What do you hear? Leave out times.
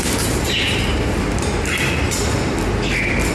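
A metal pen clicking and scraping against wire cage bars and a parakeet's beak as the bird nibbles at it.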